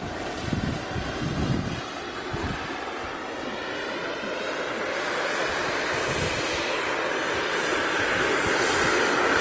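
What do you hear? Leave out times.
Large-scale RC Mi-24 helicopter in flight: its Pahl Taurus two-stage model turbine and five-blade main rotor are heard together, with a thin high steady whine over the rotor noise.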